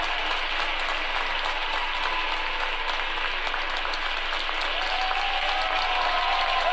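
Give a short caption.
Arena audience applauding steadily.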